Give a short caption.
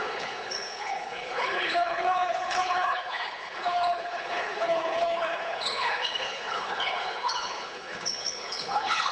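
Live basketball game sound on a hardwood gym court: a ball bouncing, sneakers squeaking in many short, sharp bursts, and voices of players and spectators.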